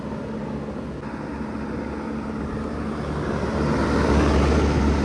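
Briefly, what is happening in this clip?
2000 Bard 3-ton wall-hung heat pump running in cooling mode: steady compressor hum with the whoosh of the condenser fan.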